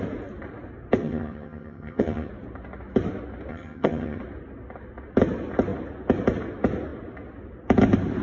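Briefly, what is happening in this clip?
Fireworks and firecrackers going off all around in an irregular string of sharp bangs and pops, each with an echoing tail.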